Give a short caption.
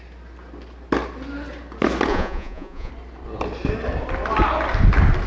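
Tennis ball struck by rackets in a baseline rally on a clay court.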